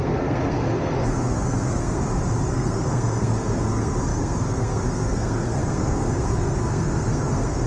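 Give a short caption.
Jet engines throughout: a loud, steady low rumble of jets in flight.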